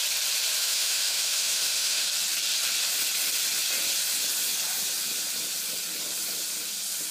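A watery paste of red chilli powder, turmeric and garam masala sizzling in hot oil in a pot, a steady hiss that gradually dies away as the water in the paste boils off.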